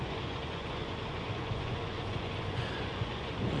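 An engine idling steadily: a constant low drone with a hum that does not change.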